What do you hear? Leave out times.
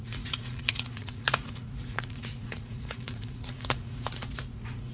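Paper and washi tape being handled at a desk: scattered crinkles and small clicks, with tape peeled and torn from the roll. A steady low hum runs underneath.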